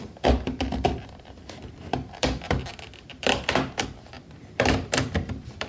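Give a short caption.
Irregular sharp plastic clicks and knocks as a thin guitar pick is worked into the seam of an HP 14 laptop's plastic bottom case to pry it open, about ten of them spread unevenly.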